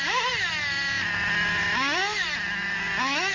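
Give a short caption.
A nitro RC truck's 3.3 two-stroke glow engine runs during break-in, with the truck held off the ground so the wheels spin free.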